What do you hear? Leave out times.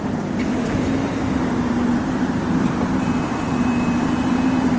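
Diesel engine of a single-deck bus idling steadily with a rattly sound.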